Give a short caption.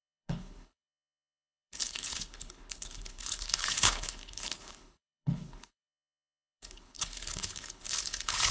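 Foil wrappers of Topps Chrome Formula 1 trading card packs being torn open and crinkled, with the cards slid out and handled. The sound comes in a string of short crackly bursts with complete silence between them.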